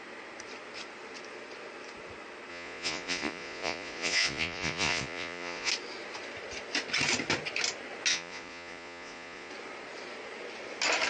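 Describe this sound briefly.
Scattered clicks, knocks and rustles of a 12 V sealed lead-acid battery being handled into a plastic UPS case and its wire terminal connectors being pushed onto the battery tabs by gloved hands.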